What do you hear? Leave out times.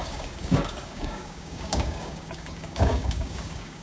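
Mostly quiet.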